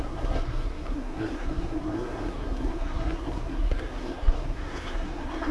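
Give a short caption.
Specialized Camber Comp 650b mountain bike rolling over a rough dirt singletrack, heard from the bike.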